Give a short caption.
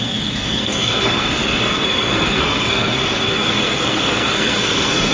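Steady machine-shop noise of machinery running.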